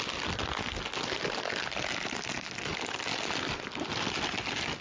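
Plastic packaging crinkling and rustling continuously as hands unwrap a small item from a plastic mailer bag and its clear plastic wrap, a dense stream of small crackles.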